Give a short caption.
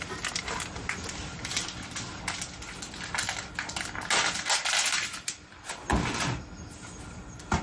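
Plastic pasta packet being handled and opened, crinkling and tearing.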